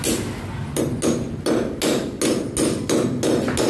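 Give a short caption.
Hammer driving a metal pipe strap onto a concrete beam to fix PVC electrical conduit: a few scattered blows.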